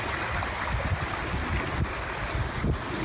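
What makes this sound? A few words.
wind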